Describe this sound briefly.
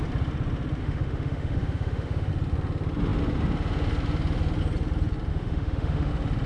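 Motor vehicle running steadily.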